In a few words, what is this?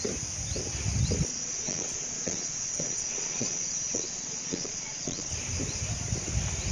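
footsteps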